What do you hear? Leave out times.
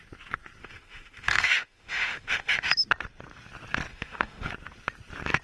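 Footsteps swishing through rough grass and weeds, with close rustling of clothing and gear against the microphone.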